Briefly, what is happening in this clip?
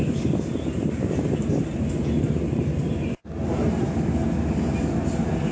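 Steady low rumble of a large passenger ship's engines under way, heard from its open deck and mixed with wind on the microphone.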